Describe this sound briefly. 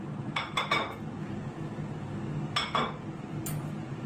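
Plates and a knife clinking and knocking on a countertop as vegetables are cut and laid out on plates.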